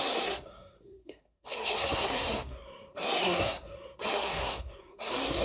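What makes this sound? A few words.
blowing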